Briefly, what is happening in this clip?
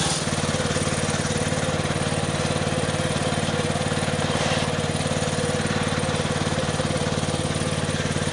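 Homemade portable log bandsaw mill running steadily with a constant low engine note; its tone shifts slightly a few times.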